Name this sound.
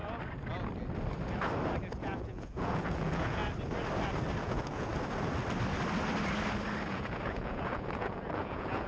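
wind noise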